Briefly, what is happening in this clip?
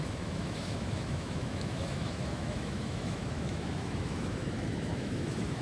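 High floodwater rushing over a lake spillway after heavy rain: a steady, deep rushing noise that stays even throughout.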